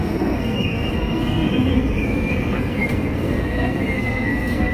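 Seoul Subway Line 5 train braking as it runs into the station: a steady low rumble, with a thin high squeal that slides slowly down in pitch as it slows.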